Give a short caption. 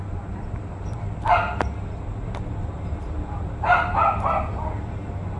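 Tokay gecko giving short croaking barks in defensive threat, mouth gaped.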